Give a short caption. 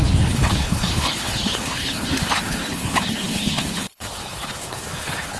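Hoofbeats of a ridden horse cantering on a sand arena: dull, uneven thuds with light crunching of the footing.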